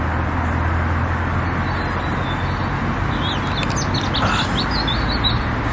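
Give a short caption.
Steady road-traffic rumble with a low hum.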